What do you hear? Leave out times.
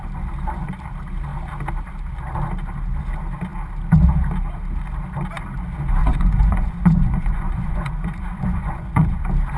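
Water rushing and splashing along an outrigger canoe's hull and float as the crew paddles, with paddle blades catching the water, over a low rumble of wind on the microphone.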